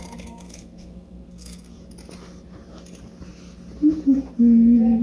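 Pinking shears cutting through fabric in faint, scattered snips, then a woman humming a few notes about four seconds in.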